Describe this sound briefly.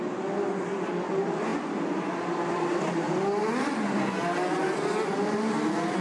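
A group of IndyCar race cars going past at racing speed: several engines at once, their pitches climbing as they accelerate and sliding as they pass.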